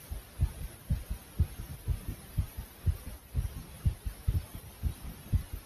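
A person's heart beating fast and strong after jumping in place: low double thumps, a strong beat and a fainter one, about two a second.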